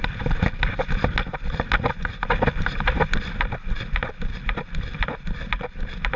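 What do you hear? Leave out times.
Handling noise from a GoPro camera strapped to a walking dog's back: the housing and mount rub and knock against the curly fur and harness with every step, over a low rumble of wind on the microphone.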